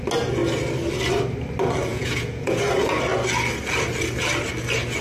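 Metal ladle stirring and scraping thick masala paste around an aluminium pot, with a few sharp clinks of the ladle against the pot; the masala is being fried until the oil separates.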